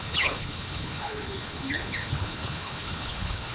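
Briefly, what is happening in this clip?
A small bird calling in the background.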